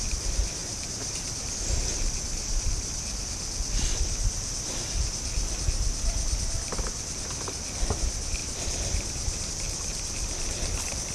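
A steady, high-pitched insect drone from the mangrove, over a low rumble and a few faint ticks.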